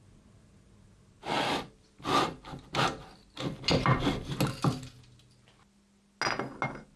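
Heavy steel machine-shop parts being slid and set down on a milling machine's steel table: a run of scrapes and knocks, then two sharp metallic clinks with a brief ring near the end.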